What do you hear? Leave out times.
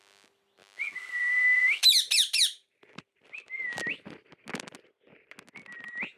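Young rose-ringed parakeet whistling and calling.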